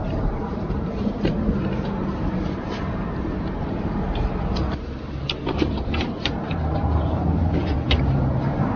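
A motor vehicle engine running steadily in the background, its pitch shifting about halfway through. Over it come a few sharp clicks and knocks, most of them a little past halfway, as a soft motorcycle pannier's mounting fittings are set against a metal luggage rack.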